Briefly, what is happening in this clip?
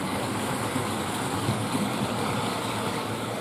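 Hornby Dublo model trains running on 3-rail track: the steady whirr of the locomotive's electric motor and the rattle of wheels on the rails.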